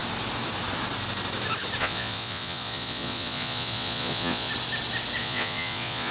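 A steady, high-pitched insect chorus, with a single sharp click about two seconds in; the chorus grows fainter over the last couple of seconds.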